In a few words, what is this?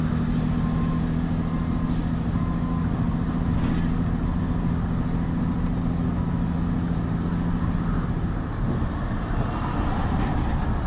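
truck engine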